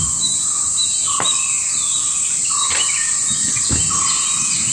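Steady high-pitched insect chorus from the forest, with birds calling over it in short repeated phrases and one sharp click about one and a half seconds in.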